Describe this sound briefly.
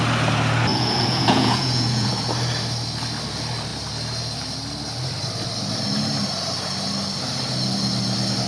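Off-road 4x4 engines revving up and down in short bursts as the trucks crawl over rock ledges.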